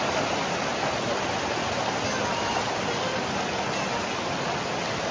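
Waterfall pouring into a rocky river pool: a steady, even rush of falling and flowing water.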